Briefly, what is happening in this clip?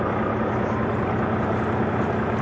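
Boat engine running steadily.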